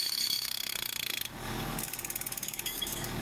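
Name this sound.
hydraulic breaker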